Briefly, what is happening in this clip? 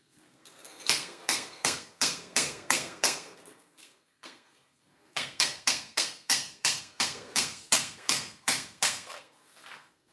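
Hand hammer striking at the foot of an aluminium door frame that is being knocked loose for removal.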